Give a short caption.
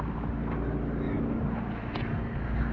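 Drain jetter's engine running steadily, an even hum.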